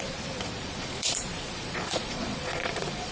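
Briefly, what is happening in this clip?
Fingernails picking at the tape seals on a clear plastic earphone case: several sharp plastic clicks.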